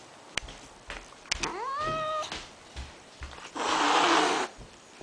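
House cat meowing once, a long cry that rises and then holds, about two seconds in, then hissing for about a second near four seconds in: an angry, resisting cat.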